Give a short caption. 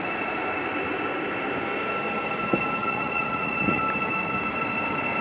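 Hyundai Rotem HRCS2 electric train moving past along a platform: the wheels run on the rails and steady high whines carry throughout.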